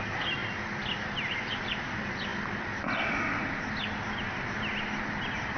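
Small birds chirping: a run of short, quick falling chirps over a steady low hum, with one brief louder sound about two and a half seconds in.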